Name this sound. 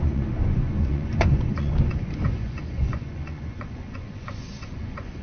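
car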